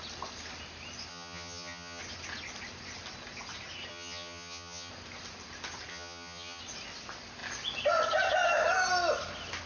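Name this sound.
rooster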